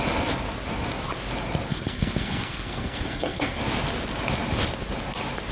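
A metal spoon scraping sticky honey out of a glass jar into a saucepan: faint, with a few light clicks of spoon on glass and one sharper click near the end.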